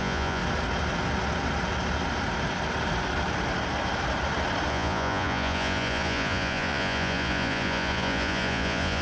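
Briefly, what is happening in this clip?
Shinano Railway 115-series electric train standing at a platform, its onboard equipment running with a steady hum and hiss.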